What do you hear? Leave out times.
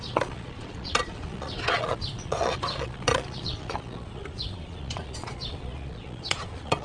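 Cooking utensils scraping and clinking against a frying pan as shrimp are stirred in boiling water, in irregular strokes with a few sharp knocks.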